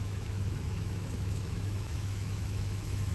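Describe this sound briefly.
A steady low machine hum that holds unchanged throughout.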